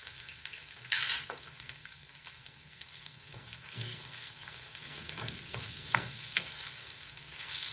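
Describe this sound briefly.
Oil sizzling steadily in a frying pan of sautéed capsicum and onion as eggs are cracked in, with a few sharp clicks of egg shells tapped open with a spoon.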